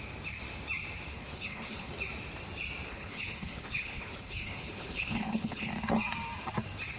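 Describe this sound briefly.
Forest insects droning steadily at a high pitch.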